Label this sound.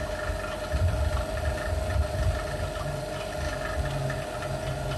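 laminating machine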